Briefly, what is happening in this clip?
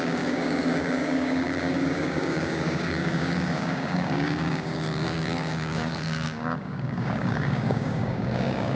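Several off-road motorcycles racing on sand, their engines running together in a continuous loud drone with pitch rising and falling as riders change revs.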